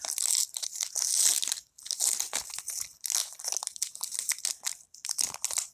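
Foil booster pack wrapper of Pokémon trading cards crinkling and crackling in irregular bursts as it is torn open by hand.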